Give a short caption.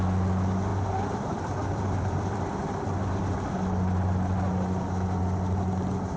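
Kubota DC-70 Plus rice combine harvester running steadily at close range while harvesting, its diesel engine and threshing drum giving a continuous deep hum.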